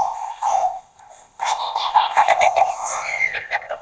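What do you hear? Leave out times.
A baby laughing.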